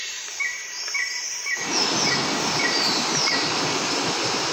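Steady rush of a mountain waterfall, swelling loud about two seconds in. Before that, a short chirp repeats roughly twice a second over a fainter hiss.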